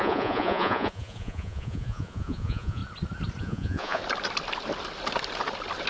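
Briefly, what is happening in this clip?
Dense splashing and sloshing of a mass of catfish thrashing at the water surface as they feed.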